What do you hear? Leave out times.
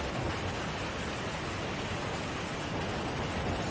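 Steady, loud rush of wind noise from airflow over a camera mounted under the wing of a C42 microlight descending on final approach.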